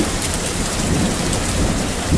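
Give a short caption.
Steady heavy rain falling with a constant patter.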